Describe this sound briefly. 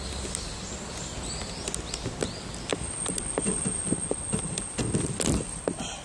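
Scattered knocks, scrapes and handling rustle as a person clambers up onto a metal horizontal bar.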